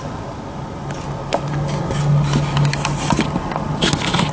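Scattered sharp clicks and light rustling close to the microphone, loudest about one and a half seconds in and again around three seconds in, over a faint steady low hum.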